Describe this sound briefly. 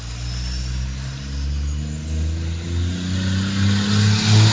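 Scania XPI race truck's turbocharged diesel engine accelerating hard in a turbo-lag test.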